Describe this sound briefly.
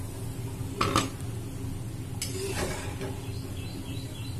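Steel ladle clinking and scraping against the kadhai and a plate as fried dhuska are lifted from the oil.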